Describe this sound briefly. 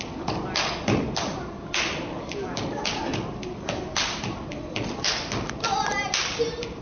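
A solo step routine: a quick, uneven run of sharp hand claps and foot stomps on a stage floor, with a few brief voices between them.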